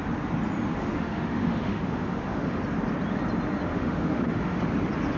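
Airbus A319 airliner on final approach, its jet engines a steady low drone heard from a distance.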